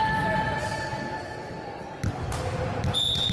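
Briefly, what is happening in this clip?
A volleyball bounced on a sports-hall floor, giving repeated sharp thumps.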